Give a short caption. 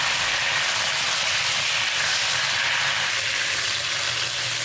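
Dried squid frying in hot oil in a wok, a steady loud sizzle with a silicone spatula stirring.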